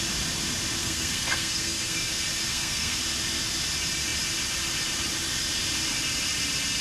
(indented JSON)
{
  "title": "桃米里埔里鎮, Taiwan - Cicadas and Frogs",
  "date": "2015-06-10 18:46:00",
  "description": "Cicadas cry, Frogs chirping\nZoom H2n MS+XY",
  "latitude": "23.94",
  "longitude": "120.93",
  "altitude": "471",
  "timezone": "Asia/Taipei"
}